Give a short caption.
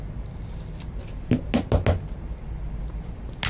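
Trading cards and clear plastic card holders being handled on a table.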